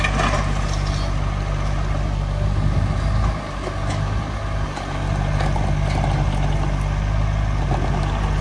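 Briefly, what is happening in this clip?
Engine of a site machine such as the digger, running steadily.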